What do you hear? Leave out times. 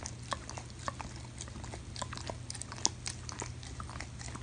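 A German Shepherd licking and smacking creamy peanut butter off a metal spoon.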